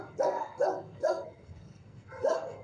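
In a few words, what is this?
dog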